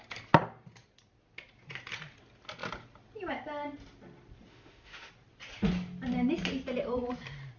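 Clinks, knocks and rustles of a glass coffee cup and a foil sachet being handled and emptied, with a sharp knock a little under half a second in and scattered knocks after. Voice-like sounds come in about halfway through and again near the end.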